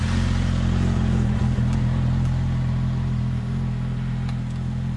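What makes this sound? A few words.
car engine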